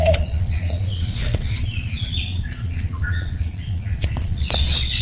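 Forest ambience: scattered bird chirps over a steady high insect drone, with a few light clicks.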